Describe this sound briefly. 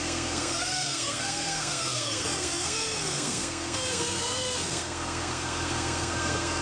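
Small right-angle die grinder cutting down the plastic bracing inside a headlight housing.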